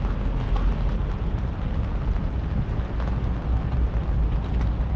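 Rainy city street ambience: a steady hiss of rain and wet traffic with a low rumble underneath.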